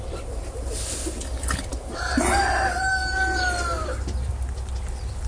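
A rooster crowing once, one drawn-out call of under two seconds that drops in pitch at the end, over a low steady hum.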